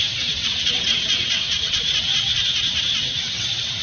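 Steady, high-pitched buzzing of an insect chorus, pulsing rapidly, over a low outdoor rumble.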